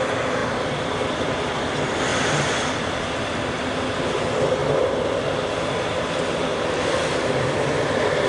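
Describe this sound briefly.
A Prague tram heard from inside while riding, its motors and steel wheels on the rails running steadily.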